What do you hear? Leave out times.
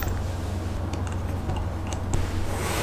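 Handling of plywood parts and a steel bolt: wood blocks and metal knocking and sliding against each other.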